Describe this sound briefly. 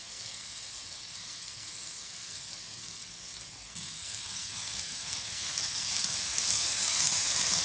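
N gauge model train running over sectional track: a steady high-pitched hiss of the small wheels and motor. It grows louder as the train passes close.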